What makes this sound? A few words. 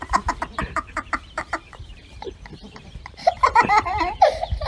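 child laughter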